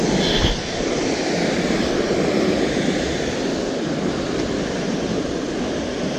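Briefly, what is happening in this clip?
Steady wash of ocean surf breaking on rocks below, with wind on the microphone.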